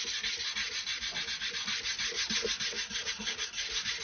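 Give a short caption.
Dye pad rubbing across the wooden top of an acoustic guitar: a faint rubbing hiss in short strokes that keep breaking off and starting again.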